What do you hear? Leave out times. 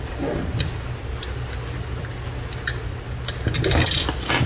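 Irregular metallic clicks, clinks and jangles from a horseshoe bicycle frame lock being handled, with its keys in the cylinder and its steel brackets, bolts and nuts knocking together.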